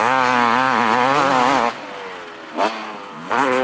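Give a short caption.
250 cc two-stroke motocross bikes racing, engines revving hard, their pitch climbing and dropping over and over with the throttle.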